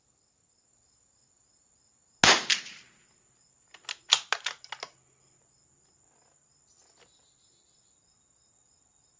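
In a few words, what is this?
rifle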